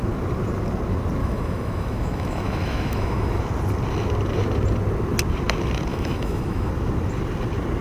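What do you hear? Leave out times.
A steady low mechanical hum runs on under faint outdoor noise.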